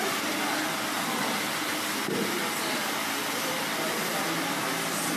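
Steady room noise in a large open space, broken once about two seconds in by a single short, sharp knock.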